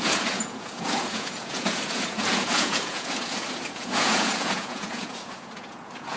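Blue plastic tarpaulin rustling and crinkling in repeated bursts as two Labradors play and shift about beneath it.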